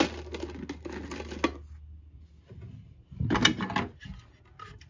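Plastic toys clattering as they are handled: a plastic link necklace rattling in the hands for the first second and a half, then a louder clatter about three and a half seconds in as hands rummage among the hard plastic toys in a toy bin.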